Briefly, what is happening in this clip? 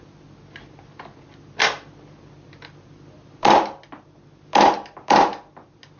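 Gas blowback airsoft pistol (WE G17) in a 3D-printed carbine kit.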